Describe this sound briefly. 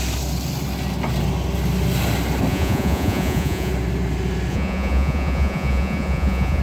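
Hyundai 210 crawler excavator's diesel engine running under working load, its low note stepping up and down a few times as the hydraulic arm digs and swings the bucket.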